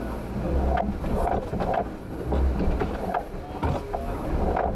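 Suzuki Jimny crawling slowly up a rock slab, heard from inside the cabin: a low engine rumble under irregular knocks and creaks from the body and suspension as the tyres climb the rock.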